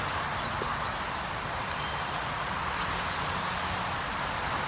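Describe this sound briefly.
Mouflon grazing, quietly tearing and chewing grass.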